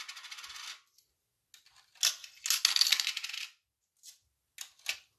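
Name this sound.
coins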